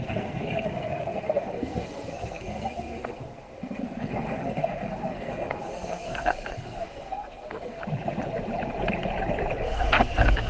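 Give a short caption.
Scuba diver breathing through a regulator, heard underwater: a short hiss on each inhale.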